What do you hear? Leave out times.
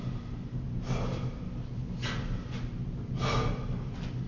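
A man breathing hard and winded from high-intensity interval exercise.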